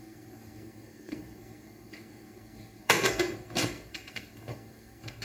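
Cookware being handled: clattering knocks of a pot lid and pot, the loudest about two and a half seconds in with a second a moment later, and a few lighter clicks, over a steady low hum.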